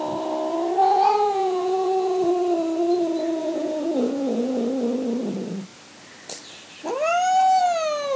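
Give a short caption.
Black cat yowling in long, drawn-out, wavering calls.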